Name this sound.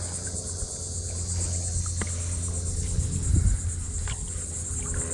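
insects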